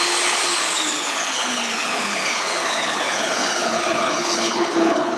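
WEN 3720 10-inch jobsite table saw's 15-amp motor and blade running free at full speed. About half a second in, the whine starts falling steadily in pitch as the saw spins down, fading over the last couple of seconds.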